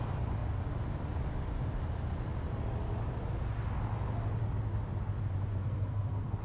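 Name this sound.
motorcycle engine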